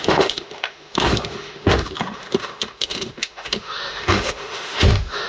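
Irregular crunching, scraping and knocking of footsteps on loose brick rubble and debris while climbing down into a cellar.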